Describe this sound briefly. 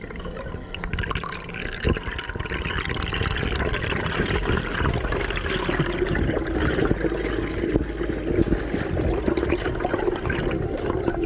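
Underwater bubbling and rushing water at the camera as air bubbles stream past it, with many small clicks and crackles throughout.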